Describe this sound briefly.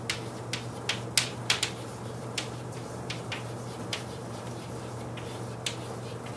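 Chalk writing on a chalkboard: irregular sharp taps and clicks as the chalk strikes and moves across the board, over a steady low hum.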